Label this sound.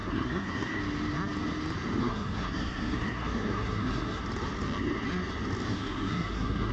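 motorcycle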